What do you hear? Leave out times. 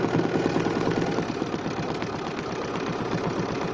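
Bernina sewing machine stitching steadily at speed during free-motion thread sketching, its needle going up and down in a fast, even rhythm.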